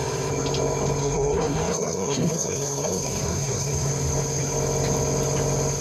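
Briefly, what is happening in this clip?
Reverse-osmosis watermaker running during commissioning: a steady pump hum, with faint clicks and rattles over it.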